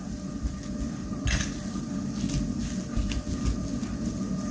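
Fork working seasoned minced meat on a plate: faint, soft squishing, with one sharp clink of the fork against the plate about one and a half seconds in.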